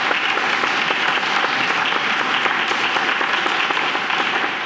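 Audience applauding steadily in a hall, a dense patter of many hands clapping.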